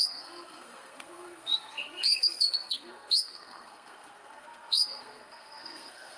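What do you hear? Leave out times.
Domestic pigeons cooing in a steady low run.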